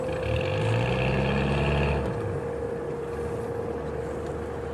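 Diesel engine of a fishing tug surging briefly about half a second in, then dropping back to idle just after two seconds, over a steady whine.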